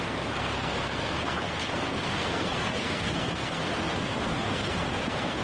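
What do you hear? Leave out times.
Range Rover Sport SUV engine running with wind noise on the microphone.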